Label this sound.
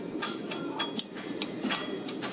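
hammer and anvil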